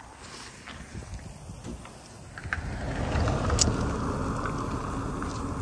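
A car driving along a street, its tyre and engine noise swelling about halfway through and then holding steady.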